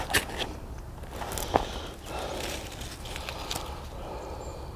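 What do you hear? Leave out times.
Hands handling tinder and sticks to light a small wood fire.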